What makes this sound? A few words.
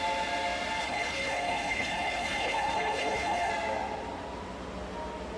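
train whistle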